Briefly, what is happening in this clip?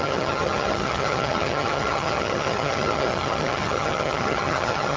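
Longtail boat's engine running steadily under way, an even, loud drone with a steady high tone through it.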